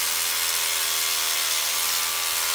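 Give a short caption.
Cordless hammer drill boring an anchor hole into concrete through a railing base plate.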